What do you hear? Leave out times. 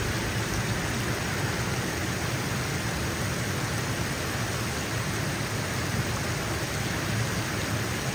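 Steady rush of falling water from a waterfall, an even hiss and rumble with no breaks.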